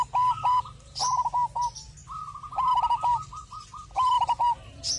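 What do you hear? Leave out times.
Zebra dove (perkutut) cooing.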